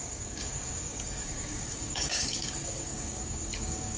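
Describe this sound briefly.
Metal spoon clinking and scraping against a steel pan and a glass serving bowl as thick vegetable curry is spooned out.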